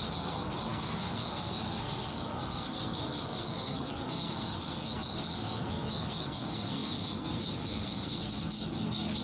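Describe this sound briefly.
Steady high-pitched insect trill.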